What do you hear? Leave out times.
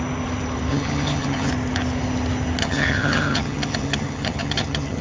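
Electric RC crawler truck driving slowly.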